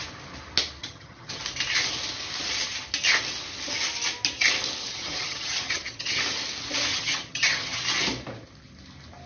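Metal spatula scraping and clinking against a metal wok while freshwater snails in their shells are stirred in simmering sauce, a run of irregular scrapes and knocks that stops about eight seconds in.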